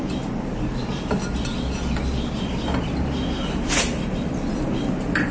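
A few faint, light metallic clinks of metal parts being handled, scattered over a low steady hum.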